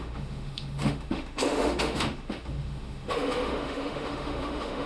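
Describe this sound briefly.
Canon PIXMA TS5140 inkjet printer's internal motors whirring as it initializes after new ink cartridges are fitted.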